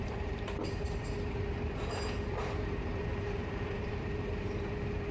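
Steady mechanical rumble with a faint steady hum joining about two seconds in, and light metallic clicks about a second in and again near two seconds.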